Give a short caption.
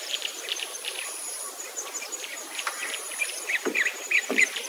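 Woodland birdsong.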